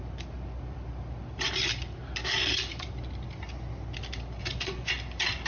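Knife blade cutting overhanging grip tape along the edge of a scooter deck: two scratchy strokes about one and a half and two and a half seconds in, then a run of shorter scratches and clicks near the end.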